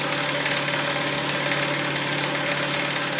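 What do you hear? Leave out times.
Single-stage rotary piston vacuum pump (US Vacuum RP-150K) running steadily on its electric motor drive: a constant low mechanical hum under a loud hiss.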